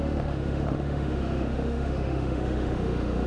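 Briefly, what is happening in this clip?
Sport quad (ATV) engine running hard as it is ridden, its pitch rising and falling with the throttle.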